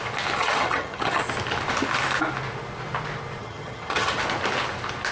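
Clear plastic zip-top packaging bag crinkling as it is handled. The crinkling comes in clusters through the first two and a half seconds and again around four to five seconds in.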